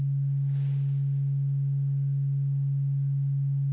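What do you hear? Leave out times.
A steady, pure low drone tone holds without change.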